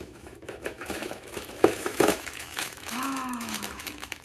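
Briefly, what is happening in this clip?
Clear plastic bag crinkling and crackling as it is handled and pulled from a cardboard craft box.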